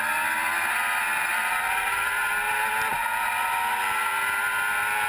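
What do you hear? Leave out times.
A Global GT Light race car's engine heard from on board, run hard at high revs and climbing through the gears.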